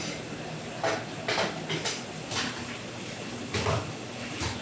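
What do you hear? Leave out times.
Wooden tofu-pressing frames knocking and clattering as they are stacked one on another in a metal rack, over a steady low machine hum.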